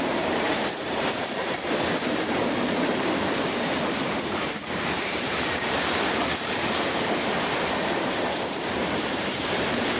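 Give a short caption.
Freight cars of a long mixed freight train rolling past close by: steady noise of steel wheels on the rail, with occasional clacks and brief faint wheel squeals.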